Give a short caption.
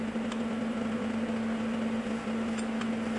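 Steady machine hum and hiss from the workshop, with a few sharp metallic clinks of steel spanners being handled and set down on a steel bar and bench.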